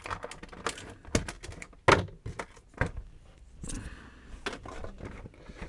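Scissors snipping and cutting into a stiff clear-plastic blister package: a run of sharp clicks and plastic crinkles, the loudest snap about two seconds in.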